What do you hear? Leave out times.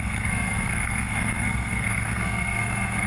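Vehicle engine heard onboard, running steadily at low cruising revs.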